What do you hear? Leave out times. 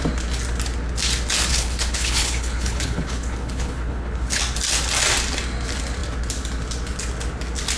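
Foil trading-card packs and cards being handled.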